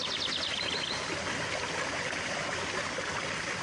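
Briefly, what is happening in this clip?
Small rocky stream splashing steadily over a low cascade into a shallow pool.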